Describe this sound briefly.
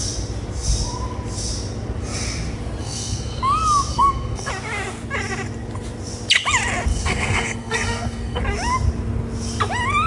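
Infant macaque giving short, arched whimpering coo calls.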